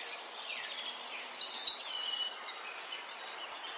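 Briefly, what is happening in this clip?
Birds chirping and twittering in a steady background of small calls.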